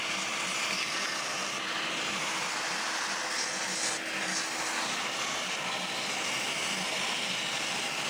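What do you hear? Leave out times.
CNC router running steadily, its 1/4-inch bit milling a pocket in closed-cell insulation foam.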